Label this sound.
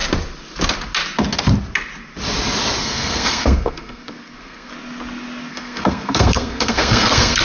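knocks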